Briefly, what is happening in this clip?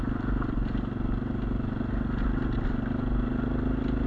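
Sprint Apollo RX 250 dirt bike's 250cc single-cylinder four-stroke engine running steadily while riding off-road.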